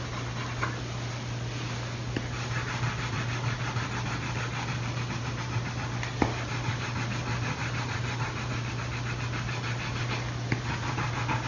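Wax crayon coloring on paper on an easel, faint back-and-forth strokes that start about two seconds in and go on with a short break near the end. A steady low hum runs underneath.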